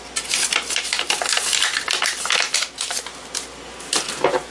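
Au jus gravy mix packet crinkling and rattling as it is shaken empty over the slow cooker: a quick run of dry clicks for about three seconds, then a few last clicks near the end.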